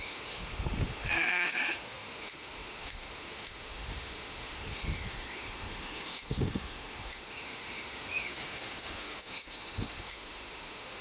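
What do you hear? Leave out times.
Hand blade shears snipping through a Shetland sheep's fleece, a sharp click with each cut, repeated irregularly.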